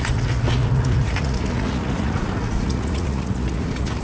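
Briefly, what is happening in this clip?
A wooden stick stirring and scraping wet gym chalk into a paste in a bowl, with repeated short clicks and scrapes against the bowl. A low steady hum runs underneath.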